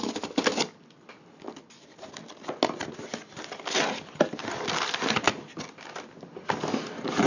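Cardboard shipping box ripped open along its tear strip, with a louder tear in the first second, followed by irregular crinkling of plastic air-cushion packaging as it is handled and lifted out.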